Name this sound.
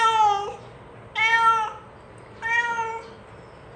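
cat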